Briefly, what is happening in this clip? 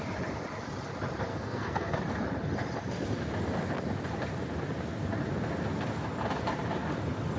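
Tatra T6B5SU tram gathering speed and running along the track, its wheel and running noise mixed with wind rushing through an open window vent.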